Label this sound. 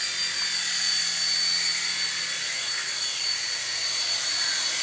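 RC helicopter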